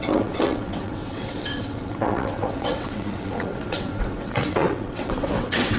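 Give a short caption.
Tableware clatter: a spoon clinking and scraping against a glass dessert jar, with scattered knocks of dishes and cutlery and a few short ringing clinks, over a steady low hum.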